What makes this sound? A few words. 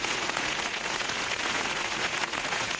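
rain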